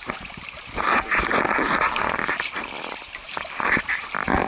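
Wooden stick jabbed repeatedly into a shallow rocky creek, splashing the water and knocking against stones in quick, irregular strokes that start about half a second in.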